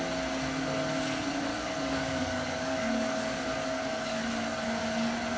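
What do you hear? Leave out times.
Steady machine-like whirring with a constant mid-pitched hum and a few soft knocks.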